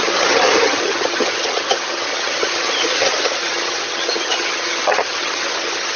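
Light metallic clicks and taps as a spark plug is turned in with a T-handle wrench and its cap is handled on a brush cutter engine, the sharpest a quick double click about four and a half seconds in, over a steady hiss.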